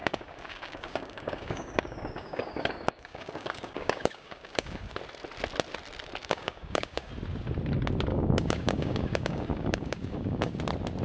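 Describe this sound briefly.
Fireworks going off: a dense run of sharp bangs and crackling firecrackers, with two brief falling whistles.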